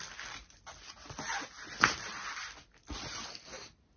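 Rustling and crinkling of a large diamond painting canvas and its plastic cover film being handled, with a sharper crackle about halfway through.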